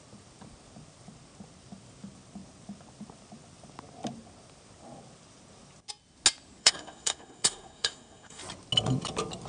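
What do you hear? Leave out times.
Metal clanks, knocks and scraping of a pipe wrench working a threaded filler cap loose on a tractor.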